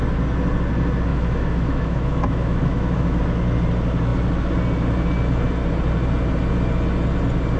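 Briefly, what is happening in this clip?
A Massey Ferguson 5445 tractor's Perkins 4.4-litre four-cylinder common-rail diesel runs steadily, pushing a snowplow.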